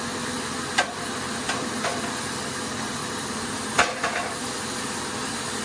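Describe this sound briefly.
Bosch electric paint sprayer running steadily: its turbine blowing air down the hose with a steady hiss and hum as the spray gun atomises paint.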